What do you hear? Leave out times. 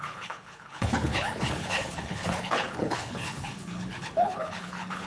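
Maltese dogs panting and scrambling about in excited post-bath play, with many quick clicks and scuffles of paws and claws.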